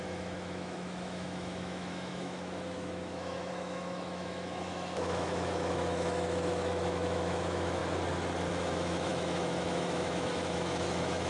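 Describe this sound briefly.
Ventrac 4520 compact tractor engine running under load in deep pond muck.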